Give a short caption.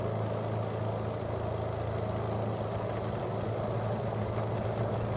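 Small homemade double-acting oscillating-cylinder steam engine running steadily at speed, its exhaust beats merging into a continuous even buzz.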